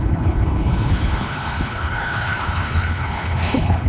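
Steady outdoor background rumble with a hiss that thickens about a second in and eases near the end, with no single clear event.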